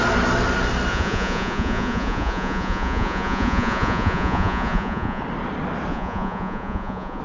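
A car going by, its engine and tyre noise a steady rush that fades away from about four and a half seconds in, leaving quieter street background.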